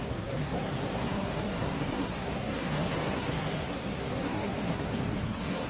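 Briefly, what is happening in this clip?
Steady rush of sea swell washing between a ship's hull and a tender lying alongside, with a low steady engine hum underneath.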